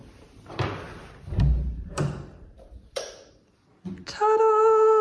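A room door being handled and opened: a few light knocks and a low thump. After a brief silence comes one loud, steady held note, the loudest sound here.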